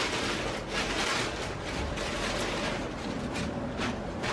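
Clear plastic garment bag crinkling and rustling as a piece of clothing is pulled out of it, with sharp crackles, the loudest about a second in.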